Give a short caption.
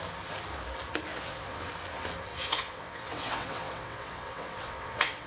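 A spoon stirring grated carrot and reduced milk in a steel pressure cooker pan on the stove, with a steady sizzle and a few sharp clicks of the spoon against the metal.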